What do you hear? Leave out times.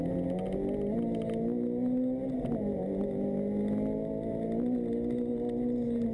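Honda Civic rally car's B16B 1.6-litre VTEC inline-four heard from the cabin, running hard under load.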